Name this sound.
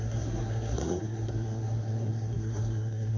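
car engine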